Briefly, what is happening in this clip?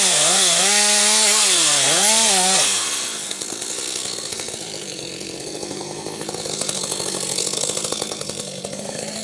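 Husqvarna 555 two-stroke chainsaw with AutoTune idling.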